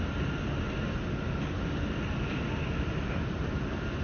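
A New York City subway J train running on elevated track, heard from inside its front car: a steady rumble of wheels on rails, with a faint steady whine above it.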